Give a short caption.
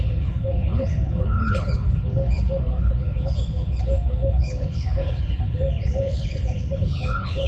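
Several birds chirping outdoors.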